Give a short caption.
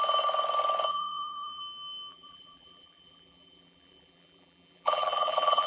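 Western Electric Princess telephone's bell ringing on a ring cycle sent from a line analyzer.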